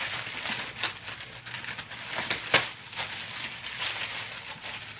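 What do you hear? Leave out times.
Plastic wrap of a toilet paper multipack crinkling and tearing as it is pulled open and rolls are pulled out.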